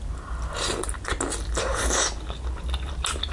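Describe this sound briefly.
Close-miked eating sounds: chewing and slurping of budae jjigae noodles and broth, made up of many small wet clicks.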